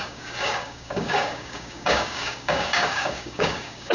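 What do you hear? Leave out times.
A person coughing several times.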